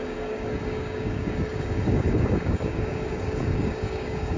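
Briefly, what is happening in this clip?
A steady machine hum under low rumbling gusts of wind on the microphone.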